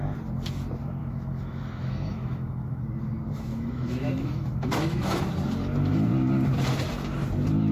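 An engine running nearby with a steady hum, its pitch creeping up slowly, then two louder revs near the end; a sharp knock about halfway through.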